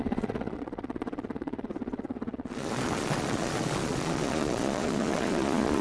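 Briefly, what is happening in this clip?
Military helicopter flying, its rotor and engine making a steady, beating drone.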